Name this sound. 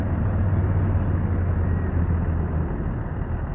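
bus engine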